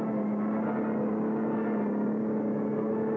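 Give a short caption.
Tank engines droning steadily: a constant low hum with a rough rumble, unchanging throughout. It has the narrow, muffled sound of an old film soundtrack.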